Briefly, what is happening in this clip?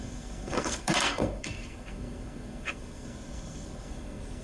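Dry-erase markers clicking and clattering against a whiteboard's marker tray.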